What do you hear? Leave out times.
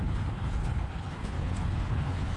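Steady rush of wind buffeting the microphone, with a low rumble of road noise underneath.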